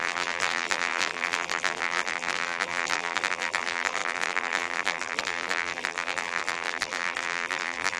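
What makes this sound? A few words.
applause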